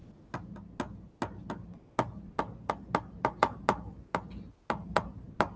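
A stylus tapping on a writing surface as words are handwritten: an uneven run of short, sharp ticks, starting about half a second in.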